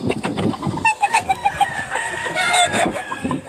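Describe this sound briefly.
Gamefowl roosters crowing, one call after another and often overlapping, from several birds in the pens.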